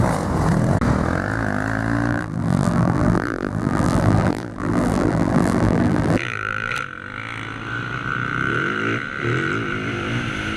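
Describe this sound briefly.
Motocross bike engine heard from the rider's helmet camera, revving up and dropping back again and again as it rides the dirt track.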